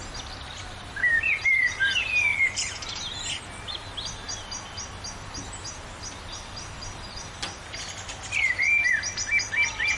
Countryside Blackbird Rhos Wales April 8pm
This one has a very vocal Blackbird finishing off the evening (8pm). All recorded whilst staying in a converted barn in Rhos, Wales. Recorded on my Zoom H4N, there maybe some wind noise in places and maybe a very high flying jet, but mostly it is just the sound of nature. There is a nearby stream in the background too. These are the original uncompressed untreated files.
Hope it is useful to someone